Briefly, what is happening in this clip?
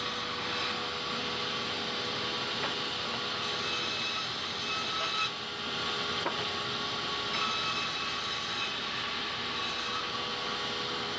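Large sawmill band saw running and ripping hardwood timber into planks: a steady, loud hum of blade and motor through the cut, with a few short knocks as the wood is pushed along the table.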